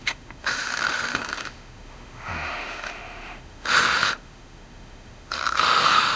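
A sleeping man snoring: four loud, noisy breaths, one about every second and a half, with a few sharp clicks just before the first.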